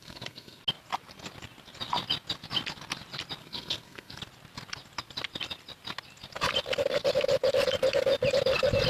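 Close-up eating sounds: scattered small sharp clicks and smacks of chewing and lips. A faint steady hum comes in a little past the middle.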